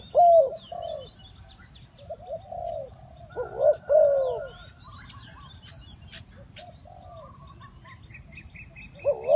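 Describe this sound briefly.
Spotted dove cooing in repeated runs of short, downward-bending coos.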